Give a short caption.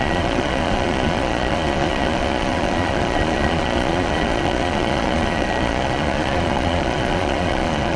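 Steady idling hum with a high whine from a standing train.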